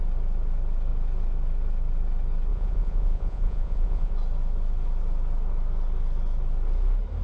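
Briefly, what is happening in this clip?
Scania OmniCity double-decker bus engine idling steadily, heard from inside on the upper deck.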